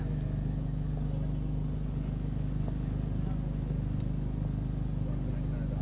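A steady low hum with faint background noise, and faint distant voices near the start. No bat or ball sound stands out.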